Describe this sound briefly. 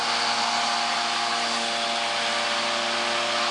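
Battery-powered electric lawnmower with a 48-volt DC permanent-magnet motor running while mowing grass: a steady motor hum with a rushing noise from the spinning blade over it.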